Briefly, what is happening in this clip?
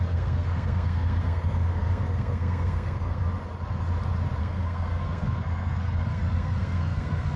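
Shantui crawler bulldozer's diesel engine running steadily under load.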